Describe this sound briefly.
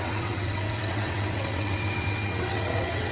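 A steady low mechanical hum, like a motor or fan running.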